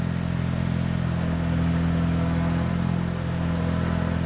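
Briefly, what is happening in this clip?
Engine of a Terex Telelect C5050 crane truck running steadily.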